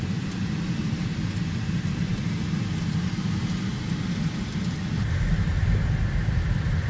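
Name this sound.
airflow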